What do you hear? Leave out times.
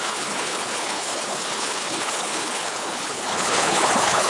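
Mountain stream flowing over rocks and shallow riffles.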